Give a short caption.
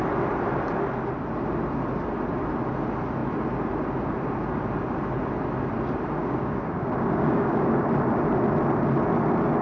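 Steady cabin noise of an Airbus A330-300 in cruise: a constant rush of air and engine drone.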